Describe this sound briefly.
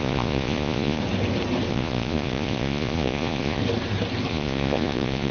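Steady rushing of water, an even hiss with a low rumble underneath and no clear breaks.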